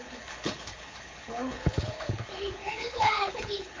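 Children talking. About two seconds in there is a short, sharp knock.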